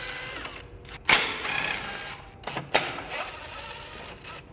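DeWalt cordless power driver backing out 10 mm bolts: three short runs of its motor, each about a second long.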